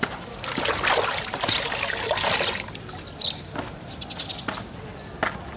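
Wet cloth being wrung out by hand, water splashing and trickling for about two seconds. Afterwards come a few short, high bird chirps.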